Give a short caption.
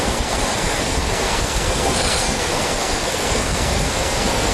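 Lidder River rushing over rocks and stones in shallow rapids, a steady loud rush of water, with wind buffeting the microphone as an uneven low rumble.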